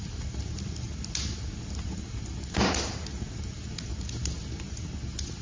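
Wood fire crackling in a fireplace: scattered sharp snaps over a low steady rumble, with one loud pop about two and a half seconds in.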